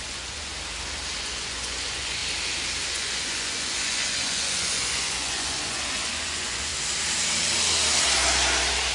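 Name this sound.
bus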